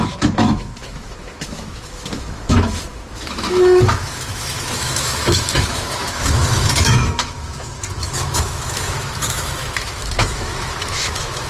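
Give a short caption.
Forklift loading steel glass racks onto a truck's flatbed: its engine hums steadily under scattered metal clanks and knocks.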